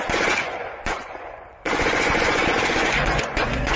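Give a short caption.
Rapid automatic rifle fire in long continuous strings.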